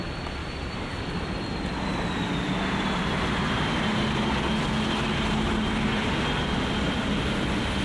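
Road traffic on a wet city road: a steady wash of passing vehicles, with a low engine hum through the middle and a thin high whine that rises quickly near the start and then slowly falls.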